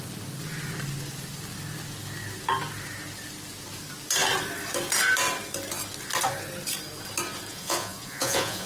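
Steel spoon stirring chopped coriander into a thick okra curry in a stainless steel kadai, scraping and clinking against the pan in a string of strokes, one or two a second, from about three and a half seconds in. Before that it is mostly quiet, with a single clink.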